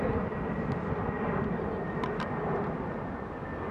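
Steady low rumbling outdoor noise, with a few faint sharp clicks.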